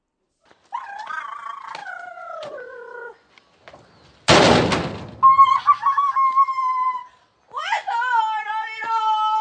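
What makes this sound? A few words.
singing voice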